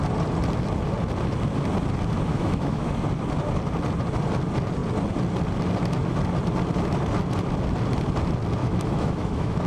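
Superman Ride of Steel hyper coaster train running at speed: a steady loud roar of wind on the onboard camera's microphone mixed with the train's rumble on the track.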